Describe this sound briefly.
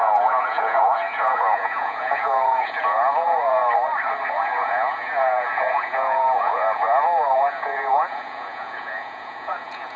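Ranger RG-99 radio receiving on-air talk, the operators' voices coming steadily through its speaker with the narrow, band-limited sound of radio. The received audio holds steady with no chopping or motorboating, the sign that its AGC fault has been cured.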